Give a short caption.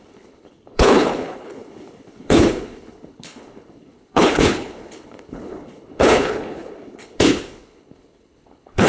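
A multi-shot sky shot firework cake (Supreme Fireworks 'Rock Dance' 30-shot multi-colour) firing in sequence.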